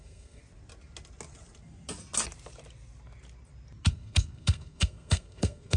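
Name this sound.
knocking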